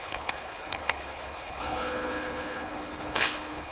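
Sony A7 III mirrorless camera shutter fired twice, each release a quick double click, the two shots about half a second apart. A steady low hum follows for about two seconds.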